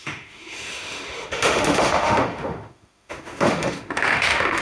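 A homemade chain-reaction machine running: a ball rolling down a plastic ramp and toy cars, cardboard cereal boxes and wooden blocks knocking into each other and toppling, in two spells of rattling and clattering with sharp knocks.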